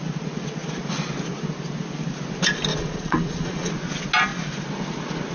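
A few small sharp clicks and clinks of a screwdriver working the plastic retaining clips of the ABS sensor harness free at the front wheel knuckle, four in the middle stretch with the loudest near the end, over a faint steady hiss.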